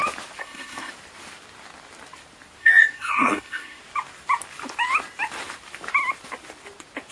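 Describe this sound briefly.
Border terrier puppies, about 25 days old, squeaking and whimpering in short high-pitched yips while play-wrestling.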